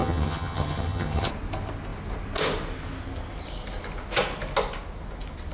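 Metal door-lock hardware clicking and knocking as a latch is fitted and clipped into a door: one sharp click about two and a half seconds in, then a few lighter clicks.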